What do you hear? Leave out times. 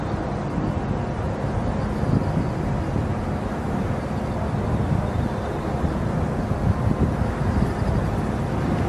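Steady outdoor background noise, mostly a low rumble that flutters irregularly, as from wind and distant traffic picked up by a handheld camera's microphone.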